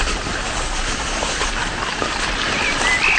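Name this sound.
bird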